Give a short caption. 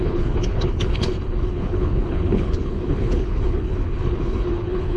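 Wind rumbling on a bicycle-mounted action camera's microphone while riding, over a steady hum from the bike, with a few faint clicks.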